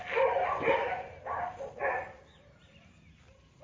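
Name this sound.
dog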